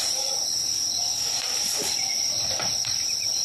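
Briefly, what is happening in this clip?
A steady high-pitched chorus of crickets, with scattered soft knocks and rustles from a young elephant tossing a plastic water pipe about in dry grass.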